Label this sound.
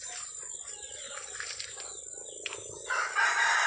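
rooster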